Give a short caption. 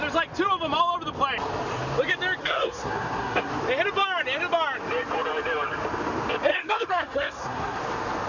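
Steady rushing of wind and road noise inside a moving chase vehicle approaching a tornado.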